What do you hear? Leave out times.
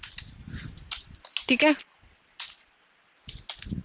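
Computer keyboard being typed on, a command entered key by key: separate, irregularly spaced key clicks with short pauses between them.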